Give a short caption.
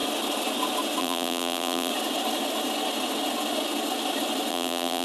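Mill-drill spindle running steadily while a boring bar feeds down through a steel swing arm's needle-bearing bore, opening the bore about three thousandths to true it after welding pulled it out of round.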